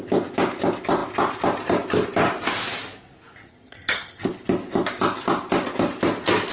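A knife sawing through a cheesecake's crumbly grated cocoa-shortcrust topping in a baking tin: quick scraping strokes about four a second. They come in two runs, with a pause of about a second between them.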